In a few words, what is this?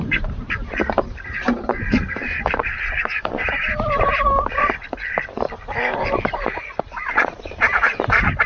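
duck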